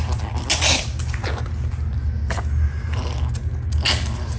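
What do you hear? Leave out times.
Irregular crunchy clicks and ticks from a small long-haired dog moving about on a hard laminate floor, over a steady low hum.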